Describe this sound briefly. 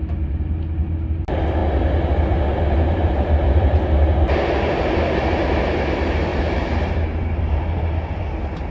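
Passenger train running, heard from inside the carriage.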